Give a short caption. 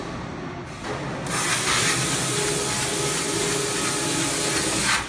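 Gantry-type CNC V-grooving machine running.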